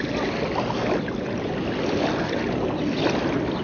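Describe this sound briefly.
Small waves lapping and splashing at the edge of a sandy riverbank, a steady watery wash with many small splashes.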